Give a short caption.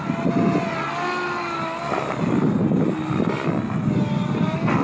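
Align T-Rex 700E electric radio-controlled helicopter in flight: its rotor and motor whine rises and falls in pitch as it manoeuvres, over an uneven rushing of the blades.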